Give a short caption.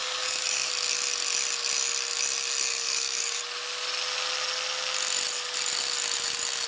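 Angle grinder grinding an aluminium full roller rocker arm clamped in a vise: a steady motor whine under the hiss of the disc on metal, cutting clearance into the rocker body so it no longer hits the rocker stud.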